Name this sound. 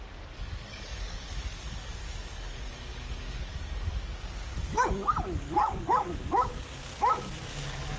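animal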